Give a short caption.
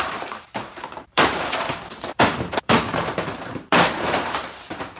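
Action figures in plastic blister-pack cards being dropped onto a heap of loose plastic figures and packages, batch after batch. It is a run of about nine sudden clattering crashes of plastic and card, each rattling away before the next.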